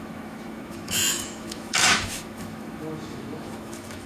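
Two short scratchy rustles, the second louder and sharper, from hands working plastic film and adhesive tape on a phone's frame.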